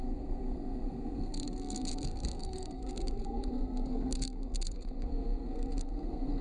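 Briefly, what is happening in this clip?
Steady rumble of a bicycle rolling fast along an asphalt road, with wind on the microphone.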